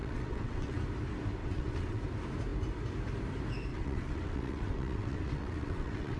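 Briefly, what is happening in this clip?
Freight train wagons rolling past, a loud, steady rumble of wheels on the rails.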